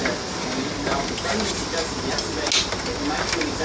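A single sharp click about two-thirds of the way through: an 8-pin PCIe power connector latching into the socket of a graphics card, the sign that it is fully seated. Faint handling noise before it.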